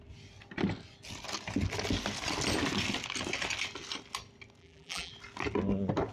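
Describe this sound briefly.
Plastic-wrapped metal hand tools being handled in a box.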